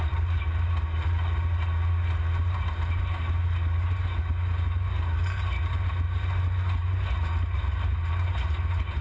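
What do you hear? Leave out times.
Off-road vehicle's engine and drivetrain running, a loud, steady low drone, heard from a camera mounted under the chassis by the rear axle.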